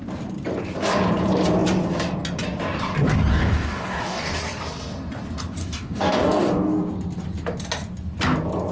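A bicycle being handled and turned around by hand: a run of knocks, rattles and clicks. Louder thumps come a little over three seconds in, about six seconds in and near the end.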